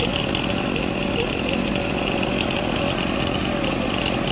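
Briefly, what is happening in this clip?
A small gasoline engine runs steadily.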